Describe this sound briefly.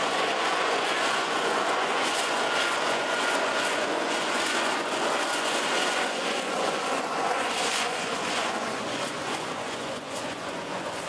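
F-35B fighter jet hovering, its jet engine and lift fan running in a steady loud roar with a high whine over it.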